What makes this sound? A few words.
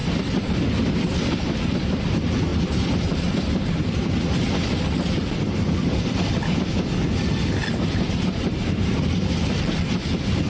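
train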